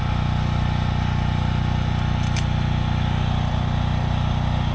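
An engine idling steadily, with a faint click about two seconds in.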